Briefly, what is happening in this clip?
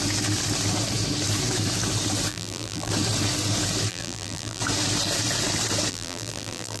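Dal puri (lentil-stuffed flatbreads) deep-frying in hot oil: a steady sizzle with fine crackling.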